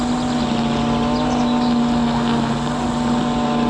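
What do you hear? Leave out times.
A motor engine running steadily.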